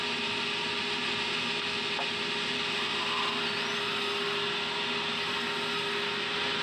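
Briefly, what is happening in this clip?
Sawmill band saw running steadily and cutting through a log of fibrous terap wood: a constant machine whine with several steady tones over the rasp of the blade in the wood.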